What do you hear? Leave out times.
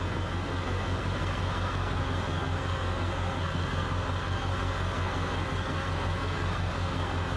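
Ford F-250's 7.3 L Powerstroke turbo-diesel V8 idling steadily during a cylinder contribution test. The truck has a miss, which the test pins on cylinder 1 (code P0263); the mechanic suspects a weak injector there.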